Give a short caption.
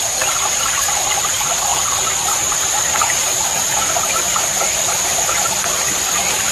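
Small trickle of water running steadily over rocks, with a faint steady high-pitched whine underneath and a couple of single clicks.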